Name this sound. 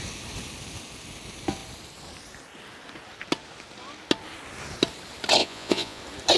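ladle and pan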